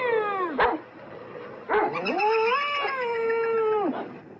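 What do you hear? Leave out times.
Two long, drawn-out dog howls: the first falls in pitch.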